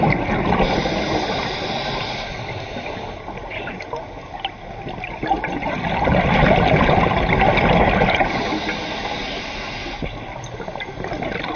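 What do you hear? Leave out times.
Scuba diver breathing through a regulator underwater.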